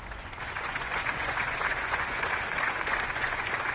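Audience applauding, many hands clapping together, swelling over the first second and then holding steady.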